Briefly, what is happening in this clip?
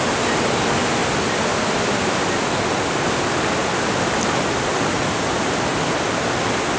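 Water rushing over a weir swollen by heavy rain.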